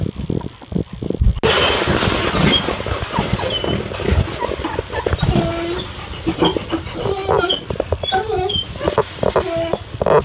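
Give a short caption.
Young puppies squeaking and whimpering.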